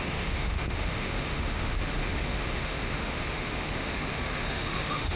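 Shallow river water rushing over a riffle around a kayak, a faint steady sound, with one light knock about a second in.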